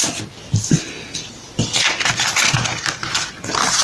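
Paper and playing cards handled on a wooden tabletop: a short rustle of the paper cover sliding at the start, then scattered light taps, clicks and scrapes as the tarot card stack is picked up and its cover slipped aside.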